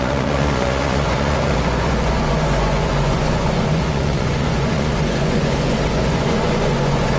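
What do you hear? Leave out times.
Diesel engine of a loaded light truck running at low speed as it crawls along a muddy dirt road.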